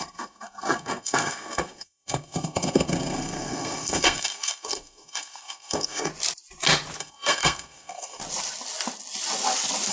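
Box cutter slicing and scraping through packing tape along the top of a cardboard shipping box, with cardboard and crumpled packing paper rustling and a few sharp snaps. Near the end the cardboard flaps are pulled open with a longer rustle.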